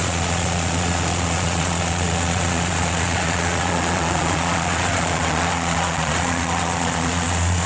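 A 350 cubic-inch small-block V8 with a four-barrel carburettor, in a 1956 Chevrolet 3100 pickup, idling steadily.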